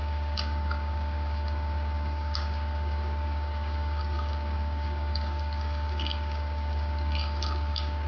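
A sheet of origami paper crinkling in a few short crackles as it is folded and twisted by hand, over a steady low electrical hum.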